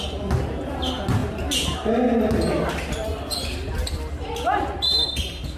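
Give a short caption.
Basketball being dribbled on a hard court, an irregular run of bounces, with spectators' voices and shouts over it.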